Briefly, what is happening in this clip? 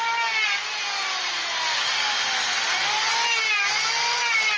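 Handheld orbital sander running on a solid jackfruit-wood door.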